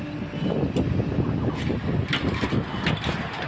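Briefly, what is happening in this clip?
Northern Ireland Railways CAF diesel multiple unit passing over a level crossing close by.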